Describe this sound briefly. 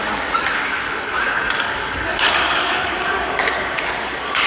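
A few sharp knocks and clacks of play.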